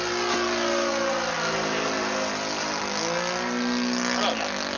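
Engine of a Goldberg Ultimate radio-controlled biplane running in flight, its pitch sliding down and then up again as the model manoeuvres.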